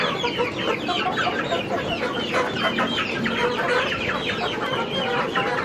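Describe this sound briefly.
A flock of kampung chickens (Indonesian native chickens) calling, a continuous chorus of many short overlapping calls.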